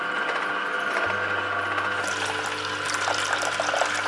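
Vertical slow juicer running steadily as it presses peeled oranges, a low hum joining about a second in. From about halfway there is a wet crackling as the fruit is crushed and juice runs out of the spout.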